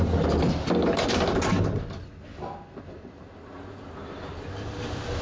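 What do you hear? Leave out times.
Traction elevator heard from inside the car: a series of clunks and knocks.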